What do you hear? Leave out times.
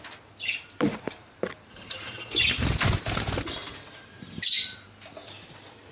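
Pet lovebirds giving short, high chirps a few times.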